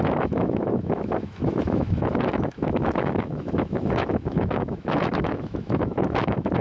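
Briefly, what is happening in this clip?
Wind buffeting the microphone: a loud, irregular rumble that surges and drops in uneven gusts.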